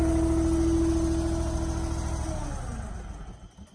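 Dyna firewood processor running steadily, then shut off about two and a half seconds in, its pitch falling as the engine and hydraulics wind down to a stop.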